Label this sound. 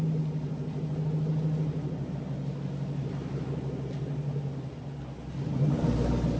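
car engine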